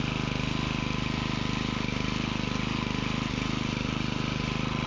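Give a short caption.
Small gasoline-engine garden tiller running steadily, its tines churning the soil of a raised bed.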